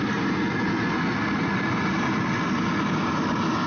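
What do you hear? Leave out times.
Waste-oil burner firing on vegetable oil into a converted gas water heater's burner chamber: a steady, even rushing noise with a constant hum, unchanging throughout, the oil flow set for a stable flame.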